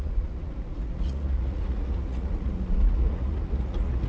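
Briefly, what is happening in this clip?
Four-wheel-drive vehicle driving slowly along a snow-covered trail: a steady low engine rumble.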